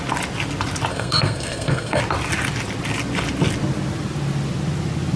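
Wooden spoon stirring a wet mix of rice, egg, tuna and chopped vegetables in a bowl. Scattered clicks and knocks of the spoon against the bowl are heard, the two loudest about one and two seconds in, followed by softer, steadier mixing.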